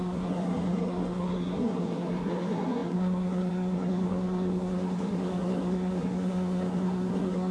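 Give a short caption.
Ski tow boat's engine running steadily at towing speed while pulling a slalom water skier, a constant loud drone heard from on board.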